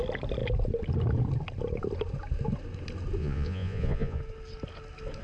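Muffled underwater sound during a freedive: water rushing past the camera, with low rumbling and scattered sharp clicks and knocks.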